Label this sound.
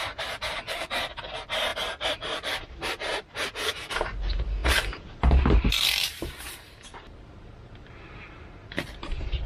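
utility knife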